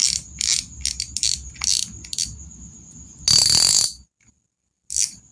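Kenji spinning reel's round-plate spool clicker, freshly fitted with a wire spring, ticking as the spool is turned by hand. The clicks come at about four or five a second and slow down. Then comes a fast, loud rattle of clicks for about half a second as the spool spins quickly.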